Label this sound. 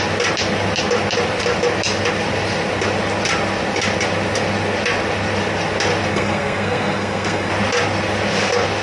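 clicks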